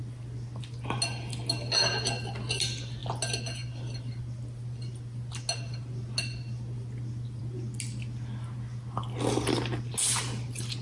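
Eating a seafood boil: scattered clicks and clinks of shells and utensils, some ringing briefly, with chewing between them and a sharp snap near the end, over a steady low hum.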